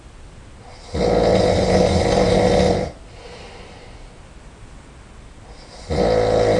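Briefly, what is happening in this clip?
A man snoring loudly.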